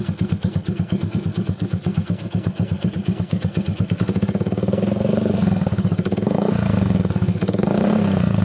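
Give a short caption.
Yamaha Jupiter MX single-cylinder four-stroke engine running through a 30 cm DOS aftermarket racing muffler.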